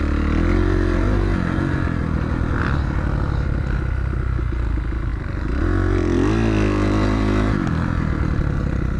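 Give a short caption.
Kawasaki KX250F four-stroke single-cylinder motocross bike being ridden on a dirt track. Its engine revs up and eases off again and again.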